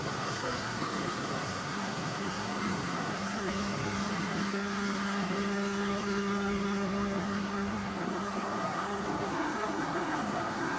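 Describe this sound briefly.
Whirlpool front-loading washing machine running with a steady motor hum, on a machine that will not spin.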